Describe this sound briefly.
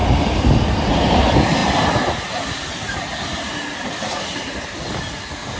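Intermodal container freight train passing at speed: heavy rumble of wagon wheels on the rails.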